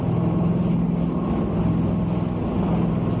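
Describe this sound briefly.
A boat's engine running with a steady low drone.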